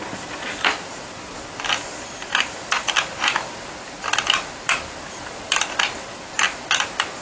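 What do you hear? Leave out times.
Scattered sharp metal and plastic clicks and taps as a small flat wrench works a brass antenna connector nut tight on a plastic remote-control shell.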